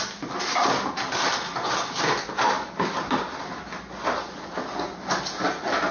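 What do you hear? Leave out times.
Small cardboard boxes and packets being taken out of a pantry cupboard and set down: a run of rustles and light knocks.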